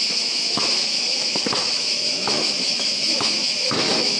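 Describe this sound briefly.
A steady, high-pitched chorus of insects, with a basketball bouncing sharply on the hard outdoor court several times at irregular intervals.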